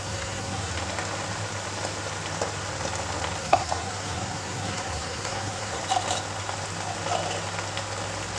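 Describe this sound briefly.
Steady sizzle of a biryani pot on a low flame as ghee goes over the layered rice, with a few brief utensil clicks.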